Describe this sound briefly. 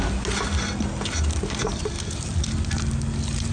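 Hands pulling a lump of pounded sticky rice dough out of a steel pot.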